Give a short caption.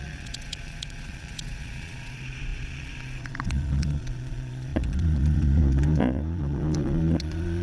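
18 hp Tohatsu outboard motor running under way with splashing water.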